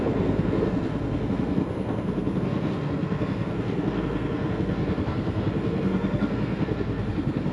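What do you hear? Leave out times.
Helicopter hovering to dip a firefighting water bucket on a long line, its rotors beating steadily.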